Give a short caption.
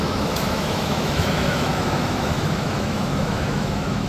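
Busy urban ambience.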